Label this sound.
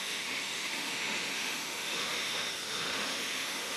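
brazing torch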